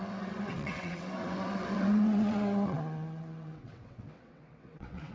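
Rally car engine at full throttle as the car comes up the road, loudest about two seconds in. The engine note drops in pitch about three seconds in and fades away as the car goes by. Another engine sound cuts in abruptly near the end.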